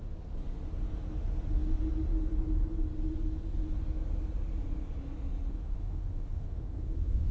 Soundscapes > Other
Dark ambient 2
Here's another sound I made by blowing on the mic, whistling, and rubbing cloth on the mic. It sounds like it could be from a cave or in a sewer. You can use this for what ever you want. Tell me if you use it for something.